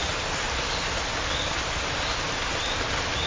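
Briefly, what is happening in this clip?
Steady rain falling.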